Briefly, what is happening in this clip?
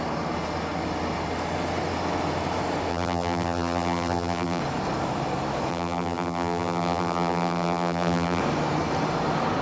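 Inside the cabin of a 1995 Toyota Granvia, its three-litre turbo-diesel engine pulling at motorway speed: a steady low drone mixed with road and wind noise, growing slightly louder as the van gathers speed.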